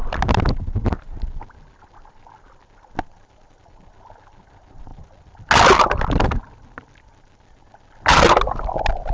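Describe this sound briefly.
Sea waves washing over a camera at the water's surface. About six loud splashing, gurgling surges come as water covers the housing, with muffled water noise between them.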